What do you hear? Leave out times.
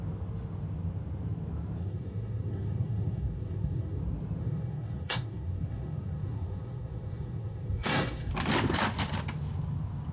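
Air rifle shot into a row of plastic water bottles.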